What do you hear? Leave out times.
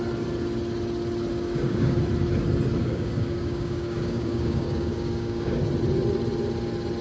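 Electric motors and hydraulic pumps of a scrap aluminium hydraulic baler running with a steady hum.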